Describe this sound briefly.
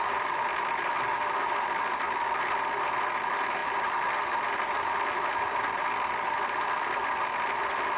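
Kingsbury 23 tapping unit running through its cycle.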